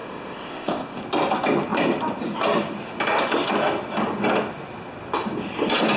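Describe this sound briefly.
Cordless drill-driver run in short stop-start bursts, driving in a snow thrower's carburetor mounting bolts, with clicks and clatter of metal parts.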